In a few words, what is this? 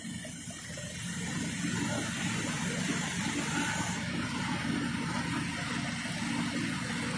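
machinery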